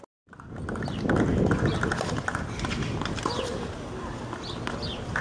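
Several sharp, irregularly spaced knocks of a tennis ball on a hard court over steady outdoor court ambience, after a brief dropout near the start.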